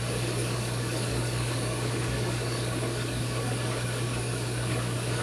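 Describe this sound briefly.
Fujidenzo DRI-801WG front-load tumble dryer running: a steady, even low hum.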